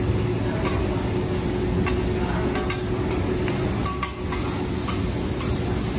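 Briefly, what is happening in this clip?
Steak, lobster and vegetables sizzling on a steel teppanyaki griddle, with metal spatulas scraping and tapping the hot plate in scattered sharp clicks. A steady hum sits underneath.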